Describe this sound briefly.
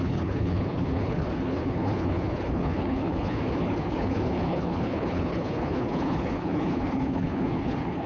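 São Paulo Metro fleet-H train running alongside the platform.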